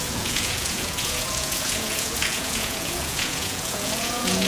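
Steady rain falling and pattering on wet hard paving.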